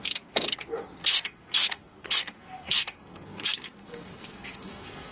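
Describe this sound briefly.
Ratchet wrench with a bit socket clicking in short bursts as it drives in a brake disc retaining screw.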